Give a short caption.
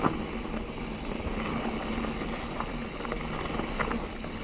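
Mountain bike ridden over a dirt singletrack: tyres rolling on packed dirt and loose stones, with frequent knocks and rattles from the bike over bumps.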